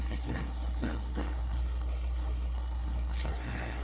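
Steady electrical mains hum on the recording: a constant low drone with evenly spaced overtones.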